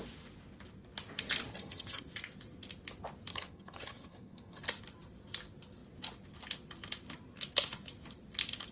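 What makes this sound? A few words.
crinkling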